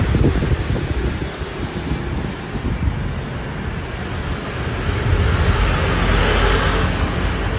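Indistinct background rumble with a hiss that swells over the last couple of seconds.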